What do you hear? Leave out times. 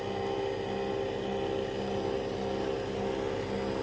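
Nespresso Vertuo Pop brewing.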